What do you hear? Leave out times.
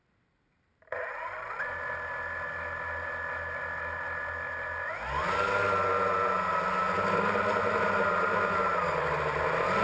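Quadcopter drone's electric motors and propellers.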